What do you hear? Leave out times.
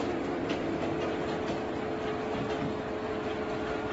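OO gauge model electric multiple unit running along the layout's track: a steady motor hum with irregular clicks of the wheels over rail joints.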